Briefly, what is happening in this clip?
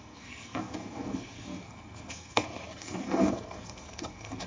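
A metal ladle stirring thick, sticky rice in an aluminium pressure-cooker pot, scraping through the mash with a few sharp knocks against the pot's rim.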